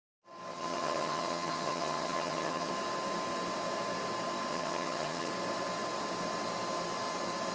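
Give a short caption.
Bee vacuum's motor running steadily, a constant rushing airflow with a high, even whine, drawing bees into its collection box.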